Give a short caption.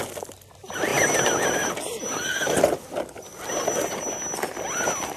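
Electric motor and gear drivetrain of an Axial Jeep Wrangler Unlimited Rubicon R/C crawler whining in repeated bursts as it crawls over loose rock, the pitch rising and falling with the throttle.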